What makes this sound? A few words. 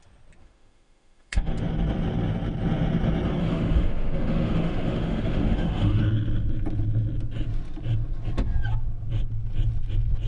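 gas torch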